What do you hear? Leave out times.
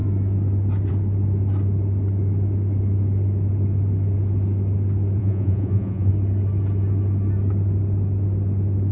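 Cabin drone of an ATR 72-600's PW127M turboprop engines and six-bladed propellers in cruise: a steady, loud rumble with a strong low hum.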